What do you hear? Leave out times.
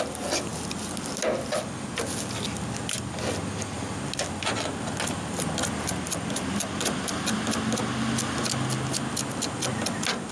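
Knife tip tapping and scraping on a plastic cutting board and against blue crab shell while a crab is cleaned, making scattered sharp clicks and light scrapes at an uneven pace.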